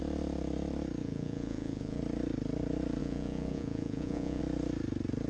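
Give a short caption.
Dirt bike engine running close to the microphone, the throttle opening and easing off as the bike is ridden over a rough trail. Its sound drops briefly a few times.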